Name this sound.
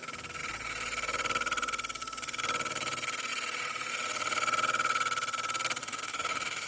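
wood lathe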